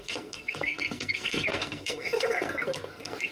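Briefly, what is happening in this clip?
Young chickens peeping in quick runs of short, high notes.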